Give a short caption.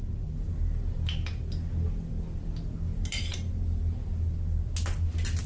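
Scattered light clinks and taps of a metal utensil against a small steel bowl and an appam pan as ghee is dabbed into the pan's cups, over a low steady hum.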